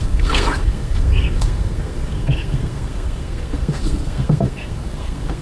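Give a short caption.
Paddle strokes in shallow water beside a small wooden boat.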